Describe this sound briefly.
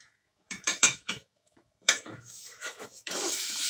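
Steel ladle clinking and scraping against a stainless steel cooking pot while chicken curry is stirred.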